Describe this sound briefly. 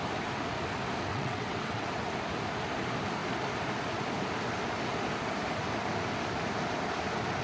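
Floodwater rushing over a waterfall: a steady, dense rush of water noise.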